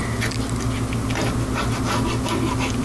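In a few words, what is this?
spatula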